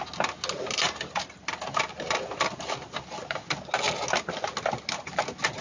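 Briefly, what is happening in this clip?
Hands working inside an opened laser printer: scattered clicks, taps and light rattles of plastic parts and a screwdriver.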